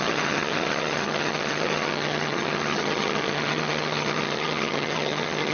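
Wood-Mizer LT40 portable bandsaw mill running steadily, its engine driving the band blade through a small Douglas fir cant to saw off a 2x board. A low steady hum joins in about two seconds in.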